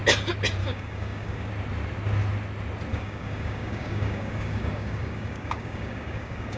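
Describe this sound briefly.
Steady rumble of a moving train heard from inside the passenger cabin, with a low hum underneath.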